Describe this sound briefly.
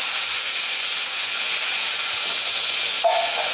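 Loud steaming hiss and sizzle as wet ground coconut paste hits hot coconut oil and fried shallots in a kadai, the water in the paste flashing to steam.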